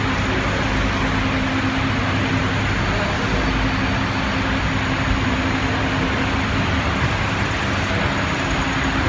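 Steady machine hum with air noise, with a faint steady low tone underneath: electrical or fan equipment running in a large room.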